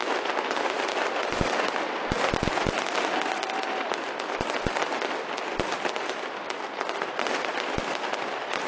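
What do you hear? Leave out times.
Fireworks display: a dense, continuous crackle of many small reports, broken by frequent sharp bangs, with a few short whistling glides.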